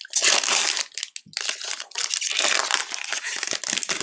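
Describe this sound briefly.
Foil wrapper of a Panini Select basketball card pack crinkling and tearing as gloved hands rip it open and peel it off the cards, in a run of irregular crackly bursts.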